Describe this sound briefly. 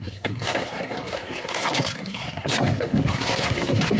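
Gill net being hauled by hand over the side of a small outrigger boat: water splashing and dripping, with irregular knocks and rustles.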